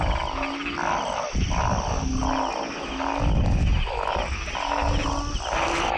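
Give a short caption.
Chorus of frogs calling, among them balloon frogs (narrow-mouthed frogs) in a breeding chorus: a dense layer of short repeated croaks.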